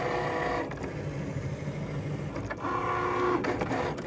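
Cricut Maker cutting machine at work: its motors whine in two short spells as the tool carriage and mat move, once at the start and again about three seconds in, over a steady mechanical rasp.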